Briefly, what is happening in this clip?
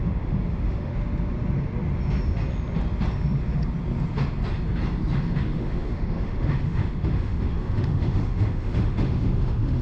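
Rumble and rail noise of a moving passenger train heard from on board, with wheels ticking over rail joints.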